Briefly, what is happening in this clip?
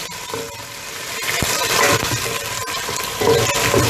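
Chopped purple onions hitting very hot oil in a stainless steel pot.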